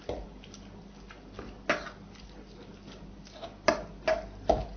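A metal fork knocking and scraping against a stainless steel bowl while mashing canned saury, in irregular clinks, a few of them leaving a brief ring from the bowl.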